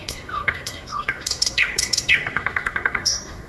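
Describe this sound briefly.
Nightingale singing: four long phrases of repeated high whistled notes and fast clicking rattles, each broken off by a short pause.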